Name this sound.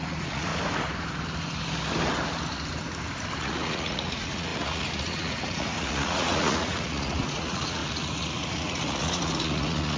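ocean waves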